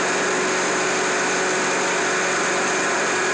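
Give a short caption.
Rotary jet extraction carpet cleaner running continuously over carpet: a steady loud hiss and whine from the suction and the spinning head, with a constant hum beneath.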